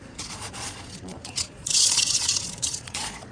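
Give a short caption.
Coarse salt being sprinkled by hand over turmeric-dusted ribbon-fish pieces in an aluminium pot, the grains hissing onto the fish and metal in several short bursts.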